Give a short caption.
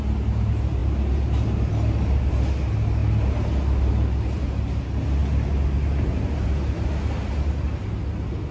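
Wind rumbling on the microphone, with faint rustling of a large tarpaulin being spread out on concrete.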